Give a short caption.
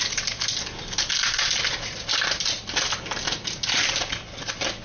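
Foil wrapper of a Pokémon trading card booster pack being torn open and crinkled by hand. A few soft handling bumps come first.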